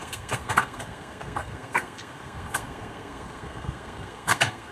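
Irregular light clicks and taps of hard plastic parts being handled: a torch's battery pack and wiring being fitted into its plastic housing, with a close pair of clicks about four seconds in.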